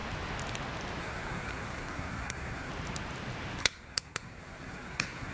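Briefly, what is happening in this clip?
Wood campfire burning: a steady hiss of flames with sharp, irregular pops and crackles from the burning logs, a few of them louder than the rest.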